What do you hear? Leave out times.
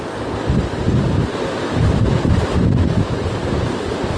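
Moving air buffeting the microphone.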